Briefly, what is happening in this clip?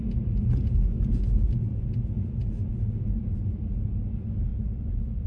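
Steady low rumble of a car's tyres and engine heard from inside the cabin while driving on a slushy, snow-covered road.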